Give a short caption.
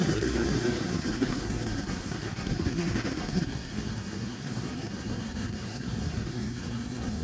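Sport motorcycle engine running at road speed under wind and road noise.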